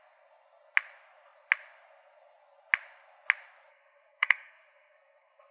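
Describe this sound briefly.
Geiger counter (a Series 900 radiation monitor) clicking at random, irregular intervals, about ten clicks with some in quick pairs, over a faint hiss. Each click is a detected radiation count from a pile of bananas, whose potassium-40 is weakly radioactive.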